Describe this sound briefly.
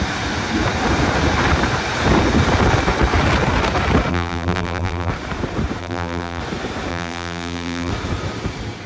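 Class 153 diesel multiple unit running slowly along the platform.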